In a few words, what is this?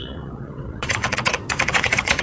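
keyboard typing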